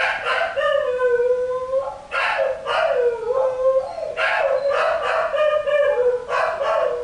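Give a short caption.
Dog howling.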